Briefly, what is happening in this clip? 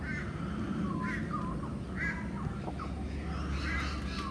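Crows cawing among many other short, repeated bird calls, over a low steady hum.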